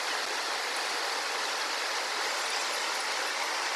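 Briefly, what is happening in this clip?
Fast river rapids rushing over rocks: a steady, even rush of white water.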